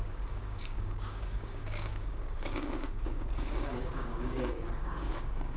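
Close-miked eating sounds: chewing a mouthful of boat noodles with shrimp, then wooden chopsticks scraping and picking through the noodles in the bowl, with a few sharp clicks. A steady low hum runs underneath.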